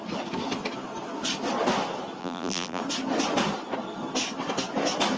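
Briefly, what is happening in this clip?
Heavy forging-plant machinery running with a steady mechanical clatter, mixed with light metallic knocks and clicks.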